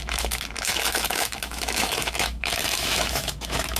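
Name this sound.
plastic bag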